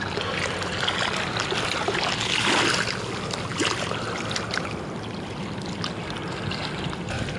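Small waves lapping at a rocky shoreline with light wind on the microphone, a steady wash of noise with scattered faint clicks and rustles.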